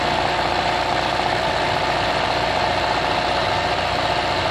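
Sewing machine running steadily at speed during free-hand hoop embroidery, its needle making a fast, even chatter over a steady hum.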